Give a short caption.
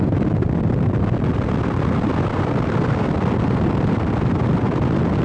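Outboard engines of an SST 140 tunnel-hull race boat and the camera boat running at speed side by side, mixed with water rush and wind buffeting the microphone.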